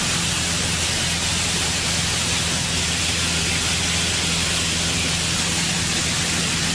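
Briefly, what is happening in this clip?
Cockpit noise of a Piper light aircraft in cruise: the engine and propeller's steady low drone under an even rush of air noise.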